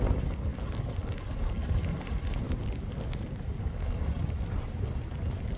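Wind buffeting the microphone, a loud, uneven low rumble.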